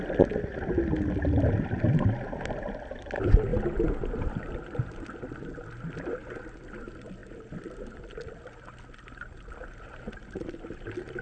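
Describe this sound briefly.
Muffled underwater water movement, gurgling and sloshing, recorded through a waterproof camera housing as a snorkeler swims.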